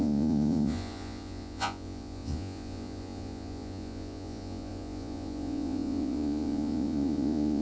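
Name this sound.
machine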